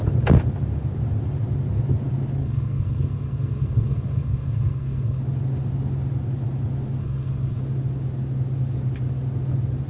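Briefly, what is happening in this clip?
Steady low drone of a car driving, heard from inside the cabin.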